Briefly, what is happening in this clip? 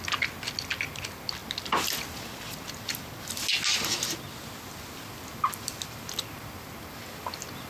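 Close-up chewing of crisp toast: scattered small crunches and mouth clicks throughout.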